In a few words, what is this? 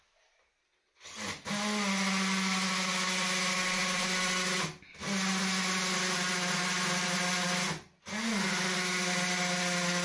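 drill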